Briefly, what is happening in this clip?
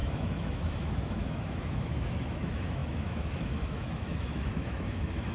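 Freight train rolling past: a steady, deep running noise of cars and wheels on the rails.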